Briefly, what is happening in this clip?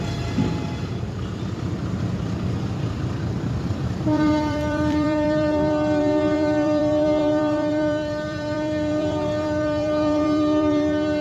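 Steady background noise.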